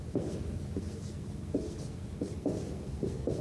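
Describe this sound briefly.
Dry-erase marker writing numbers on a whiteboard: a string of short, faint strokes and taps.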